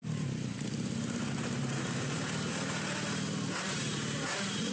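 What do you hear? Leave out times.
Small 115cc single-cylinder drag motorcycle engine on a stock carburettor and CDI running at a fast idle.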